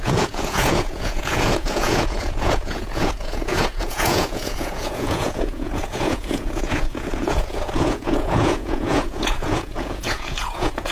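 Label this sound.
ice chewing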